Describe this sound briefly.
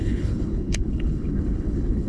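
A baitcasting reel during a cast: a click.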